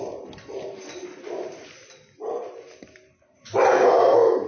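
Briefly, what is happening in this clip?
Kennel dogs barking: a run of barking.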